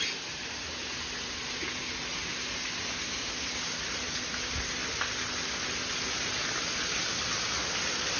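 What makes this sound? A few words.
running water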